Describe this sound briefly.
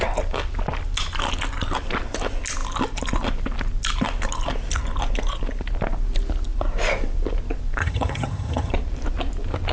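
A person eating close to the microphone, a mouthful of black bean noodles: steady, irregular chewing with wet mouth clicks and small crunches.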